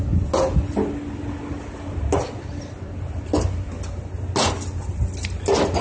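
Footsteps on aluminium stadium bleacher benches: about five separate knocks, roughly one a second.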